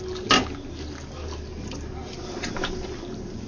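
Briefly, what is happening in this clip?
Hot water poured into a simmering fish curry in a kadai, the gravy bubbling as a spatula stirs it, with two sharp knocks of the spatula or jug against the pan.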